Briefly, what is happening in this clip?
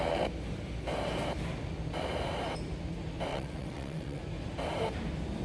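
Timex T618T clock radio's speaker hissing with FM static as it is tuned step by step between stations.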